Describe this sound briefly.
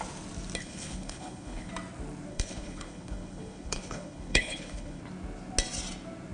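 Stir-fried bell pepper and onion pieces sizzling in a stainless steel pan.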